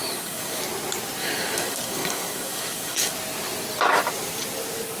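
Small plastic clicks of action-figure parts being handled as open hands are popped onto an S.H.Figuarts figure's wrist pegs: a few faint ticks, a sharp click about three seconds in, and a louder clack about four seconds in.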